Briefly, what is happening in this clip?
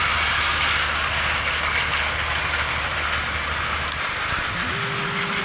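Several battery-powered Plarail toy trains running on plastic track: a steady whir of their small geared motors with light clicking of plastic wheels over the track joints.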